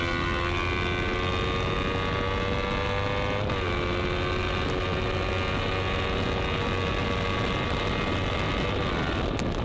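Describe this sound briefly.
Kawasaki Versys motorcycle running on a bare exhaust pipe with the muffler removed, ridden under power. Its engine note climbs and drops sharply several times as it shifts up through the gears.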